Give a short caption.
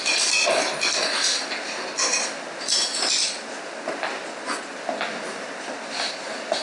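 Pencil scratching on paper in short, irregular strokes as a tree's outline is sketched.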